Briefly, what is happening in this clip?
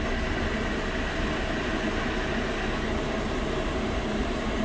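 Hyundai Creta's raised front wheel spinning in fourth gear off the ground, making a steady drone from its worn wheel bearing over the running engine. The bearing is damaged, which the mechanic puts down to a drive shaft nut left loose after an axle change.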